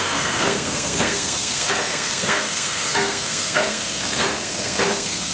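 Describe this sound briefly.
Steam locomotive working, with a continuous hiss of steam and a steady rhythm of beats.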